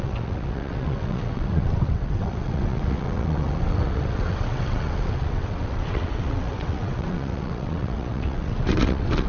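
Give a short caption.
Steady rumble of wind on the microphone of a moving bicycle.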